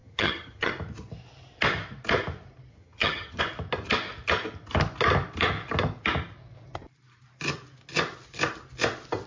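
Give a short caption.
Kitchen knife chopping on a wooden cutting board.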